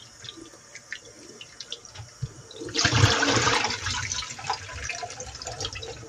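Thin stream of tap water and soft drips and splashes as hands rub raw meat in a plastic tub in a stainless steel sink. About halfway through comes a louder rush of water as the tub is tipped and emptied into the sink, fading over a couple of seconds.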